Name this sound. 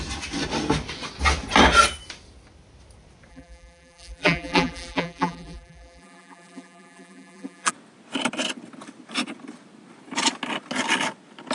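sanding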